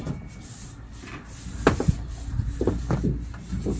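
Paintbrush rubbing epoxy primer onto galvanized corrugated iron roofing in irregular scratchy strokes, with a few sharp clicks.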